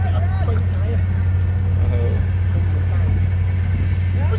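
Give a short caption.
An engine, the kind that drives a water pump, running at a steady, unchanging low drone throughout, with men's voices calling faintly over it.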